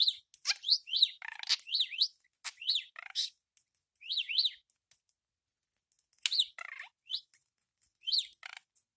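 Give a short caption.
Budgerigar chattering and warbling in quick bursts of high chirps and gliding whistles, with short pauses between bursts and a few longer buzzy phrases.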